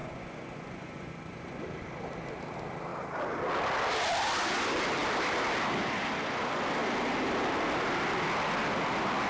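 Jet engines of a B-2 Spirit bomber flying over. A moderate rumble jumps suddenly to a very loud, steady engine roar about three seconds in and stays loud.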